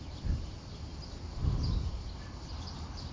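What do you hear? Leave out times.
Summer outdoor ambience.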